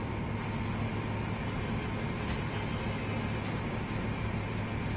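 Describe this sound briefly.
Machinery of a sand barge running during unloading: a steady mechanical drone and rumble with a constant low hum, unchanging throughout, with a faint knock or two.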